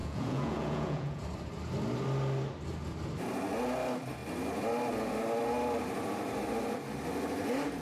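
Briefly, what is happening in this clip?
Big-block V8 of a 1978 Ford F-250 prerunner, a 575 cubic-inch engine, idling with an uneven, lumpy beat and rising and falling in pitch as it is blipped and the truck pulls out.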